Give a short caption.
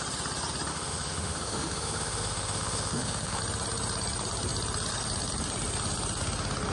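Diesel farm machinery running steadily: a Manitou telehandler working at a sugar beet cleaner-loader whose engine and chains run alongside it. The sound grows slowly louder.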